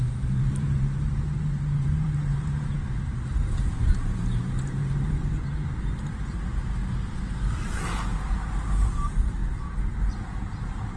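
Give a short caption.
Inside a moving car in city traffic: low engine hum and road rumble.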